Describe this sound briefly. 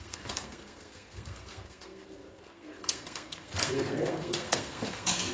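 Thin cane (rattan) strands clicking and crackling as they are hand-woven into a basket frame.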